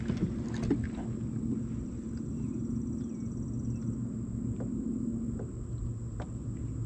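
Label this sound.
boat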